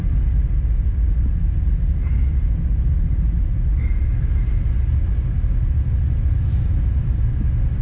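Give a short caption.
A steady low rumble throughout, with a few faint short clinks over it.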